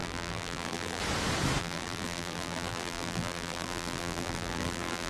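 Steady rushing background noise with no distinct event standing out.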